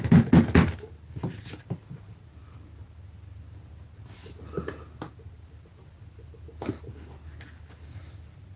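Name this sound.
rubber stamp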